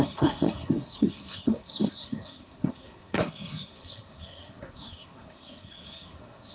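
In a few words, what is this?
footsteps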